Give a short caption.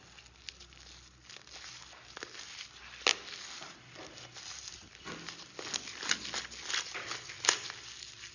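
Fluffy shaving-foam slime being squeezed and stretched by hand: sticky crackling and squishing with sharp clicks.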